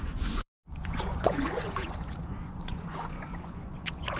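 Small boat moving across calm water: water trickling and lapping against the hull, with scattered small splashes and a faint steady low hum. The sound cuts out briefly just under a second in.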